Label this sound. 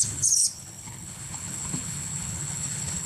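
monkey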